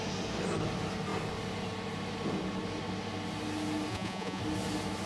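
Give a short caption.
2012 SMW traction elevator car travelling in its shaft: a steady running hum with faint tones, and a few light knocks along the way.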